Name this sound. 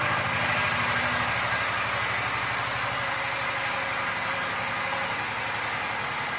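motorcycle engine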